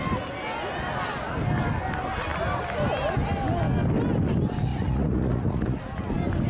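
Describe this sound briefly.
Spectators shouting and cheering, many voices overlapping, over the footfalls of a large pack of cross-country runners on grass.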